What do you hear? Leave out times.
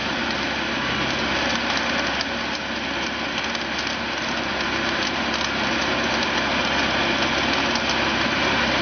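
Steady running of the Plasser & Theurer APT 1500 RA rail welding machine's engine and power unit while its flash-butt welding head flashes the rail ends at the joint, spraying sparks.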